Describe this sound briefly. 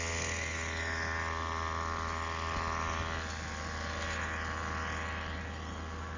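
Small weedeater (string-trimmer) engine driving a motorized ride-on board, running steadily, its pitch shifting a little as it speeds up and eases off.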